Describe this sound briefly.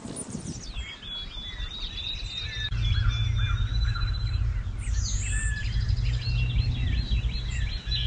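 Songbirds chirping and singing in a continuous chorus over a low steady rumble.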